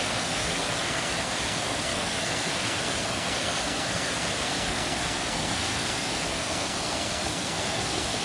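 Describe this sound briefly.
Waterfall cascading down steep rock slabs: a steady, unbroken rush of falling water.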